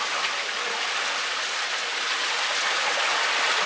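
Running water splashing steadily into a koi pond.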